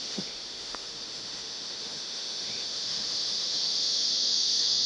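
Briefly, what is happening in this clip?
Insect chorus in tropical forest.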